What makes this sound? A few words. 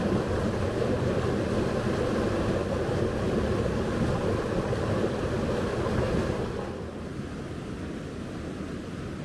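river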